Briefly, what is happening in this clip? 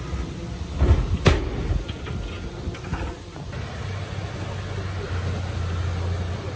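Komatsu D31P bulldozer's diesel engine running.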